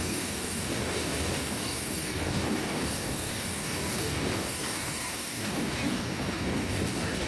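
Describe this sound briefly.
Freight train cars rolling steadily past, wheels clacking over the rail joints, with a thin high squeal from the wheels.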